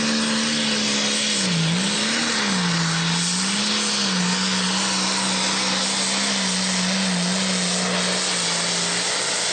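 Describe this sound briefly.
Turbocharged diesel engine of an International pulling tractor running flat out as it pulls the weight sled. Its pitch holds steady.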